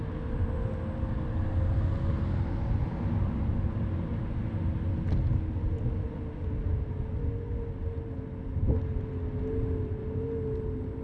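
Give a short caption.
Ride noise from a vehicle moving along a paved bike path.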